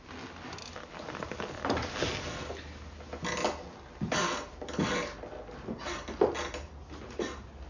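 Handling and movement noises: rubbing and shuffling with light knocks and a glass clinking, in irregular short bursts, as a man gets up from an armchair and moves about with a brandy glass.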